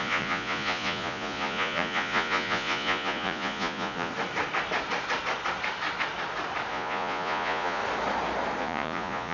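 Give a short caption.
Steam locomotive working under load as it approaches and passes close by.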